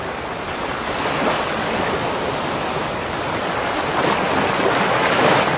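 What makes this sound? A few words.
ocean waves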